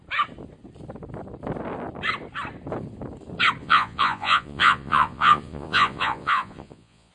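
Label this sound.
dog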